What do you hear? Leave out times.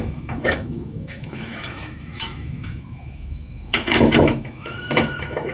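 Irregular metallic clicks and clinks of hand tools, a 13 mm spanner and socket, working on the ball-stud fitting of a bonnet gas strut.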